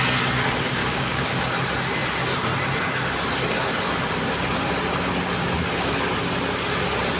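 Motorcycle engine running steadily while riding at cruising speed, a low even hum under a steady rush of wind and road noise on the microphone.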